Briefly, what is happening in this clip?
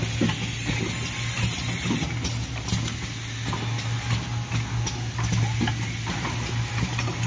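Automatic pipette-tip filter assembly machine running: a steady low hum from its vibratory bowl feeder under a constant rattle of small parts and frequent sharp clicks of pneumatic actuators.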